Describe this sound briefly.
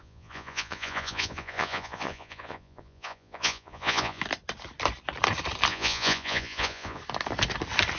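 Paper sticker sheets rustling and scraping against each other as a stack is fanned and shuffled by hand.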